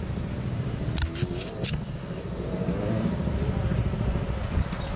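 Vintage motocross bike's engine running at a low idle, a steady rumble, with a few sharp clicks about a second in.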